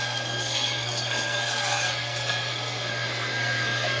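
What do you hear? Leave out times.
Table saw running with a steady motor hum and whine.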